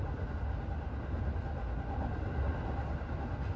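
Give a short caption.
JR 205 series electric commuter train running along the line, heard from the driver's cab: a steady rumble of motors and wheels on the rails.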